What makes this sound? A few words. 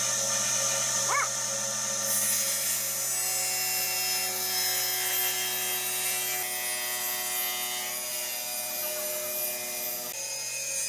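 power tool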